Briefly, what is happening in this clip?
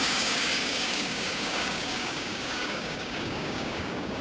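Airbus A380-861's four Engine Alliance GP7270 turbofans at take-off thrust as it lifts off and climbs away.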